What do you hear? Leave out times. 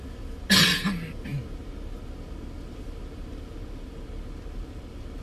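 Steady low rumble of a car heard from inside the cabin, engine and road noise.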